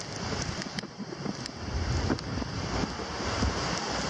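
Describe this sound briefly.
Churning seawater rushing and breaking along a ferry's hull in storm swells, with wind buffeting the microphone in gusty low rumbles.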